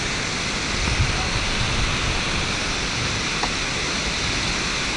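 Steady rush of churning whitewater in a steep creek rapid at high water, heard from a kayak running through it.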